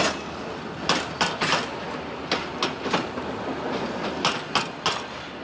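Railway carriage wheels clacking over the rail joints as the rear of a passenger train passes and moves away: repeated sharp clacks, often in quick pairs or threes, over a steady rolling rumble that fades toward the end.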